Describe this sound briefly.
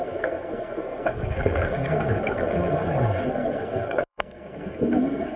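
Scuba divers' exhaled bubbles from their regulators, heard muffled through an underwater camera.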